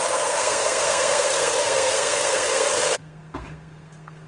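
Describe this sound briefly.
Kitchen faucet running into a stainless steel strainer set in a pot.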